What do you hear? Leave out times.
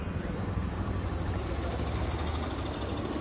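Steady street traffic noise with a low rumble.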